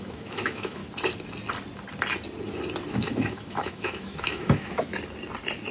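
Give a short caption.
A person biting into and chewing a soft flour-tortilla burrito filled with rice, chicken and black beans. The chewing is faint, with irregular small wet mouth clicks.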